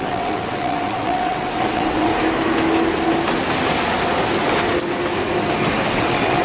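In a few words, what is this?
railway crossing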